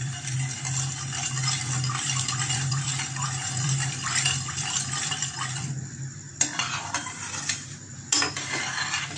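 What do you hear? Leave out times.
Metal spoon stirring and scraping sugar and water around the bottom of a stainless steel pan, with small clinks against the metal and a few short breaks. The sugar is being dissolved into syrup and kept moving so it does not burn on the bottom.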